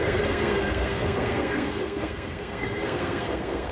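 Freight train rolling past close by: the wheels of hopper cars clattering over the rail joints with a rumble, a thin steady wheel whine on top, slowly fading.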